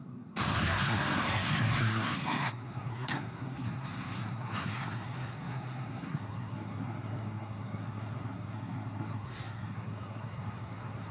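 Loud rush of shower water spraying for about two seconds, then cutting off. A sharp click follows, then a steady low hum.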